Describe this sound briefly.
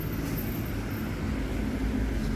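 City street traffic on wet roads: a steady rumble of cars and buses.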